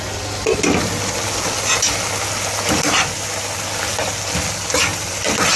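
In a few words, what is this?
stirring spoon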